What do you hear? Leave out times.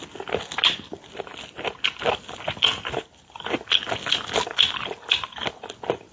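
A person biting into and chewing crisp unripe mango slices close to the microphone: irregular crunches.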